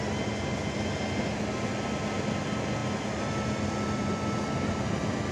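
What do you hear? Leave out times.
Steady hum of running dry-dock machinery: a constant low drone with faint, steady whining tones above it.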